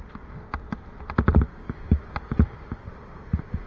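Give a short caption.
Ride noise of a bicycle picked up by its mounted camera: a steady buzzing hum with irregular knocks and rattles as the bike jolts over the lane's surface.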